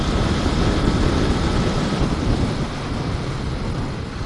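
Steady wind rush and low road rumble from riding a motorbike at speed, a deep even noise that eases slightly toward the end.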